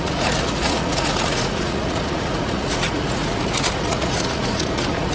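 Soft brushing and paper handling as a glue brush spreads Mod Podge over collage paper, over the steady low hum of a room air conditioner. A sharp click about three and a half seconds in.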